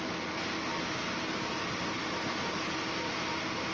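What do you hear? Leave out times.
Motor grader's diesel engine running steadily while the machine drives along, a constant drone with a steady hum under it.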